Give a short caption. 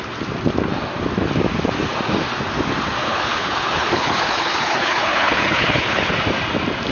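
Wind buffeting the microphone of a Garmin VIRB action camera on a moving bicycle, a rough rumbling rush.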